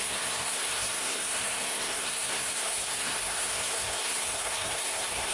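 Chopped onions sizzling steadily in hot oil in a frying pan as they are stirred with a silicone spatula, frying towards a light pink rather than brown.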